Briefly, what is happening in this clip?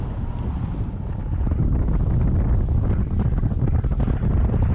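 Small outboard-powered skiff underway: wind buffeting the microphone over the rush of water along the hull and the outboard motor's drone.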